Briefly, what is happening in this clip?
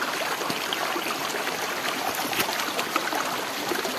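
Shallow stream running over rocks and pebbles.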